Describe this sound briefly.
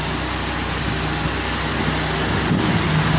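A vehicle engine idling with a steady low hum.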